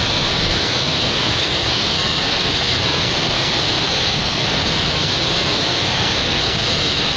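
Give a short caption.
Whitewater rushing steadily through a river play hole, loud and even.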